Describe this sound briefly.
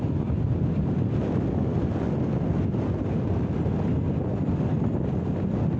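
Steady wind rushing and buffeting over the microphone of a moving motorcycle, a constant low rumble throughout.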